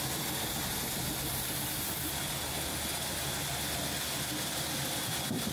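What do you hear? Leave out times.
A sawmill band saw running and cutting through a mango log: a steady mechanical whir with a hissing edge from the blade in the wood.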